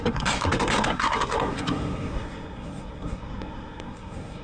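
Rapid clicking clatter of a rolled-up roller shutter's slats being pushed and shifted by hand on its roller, realigning the misaligned shutter. The clatter stops about two seconds in.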